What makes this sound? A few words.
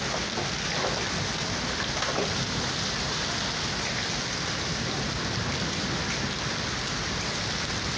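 rain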